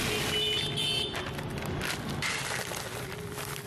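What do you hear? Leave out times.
Sweet corn kernels pouring from a plastic packet into a clear plastic steamer tray: a dense, uneven rattle of many small clicks as the kernels land on the plastic and on each other.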